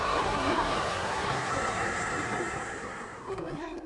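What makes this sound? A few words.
wind and rain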